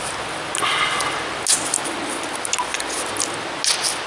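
A hammerstone knapping the edge of a slate slab: sharp, irregular stone-on-stone taps, about six hard strikes with a few lighter ones between, knocking flakes off to rough the slate into a round blank for a friction turkey call.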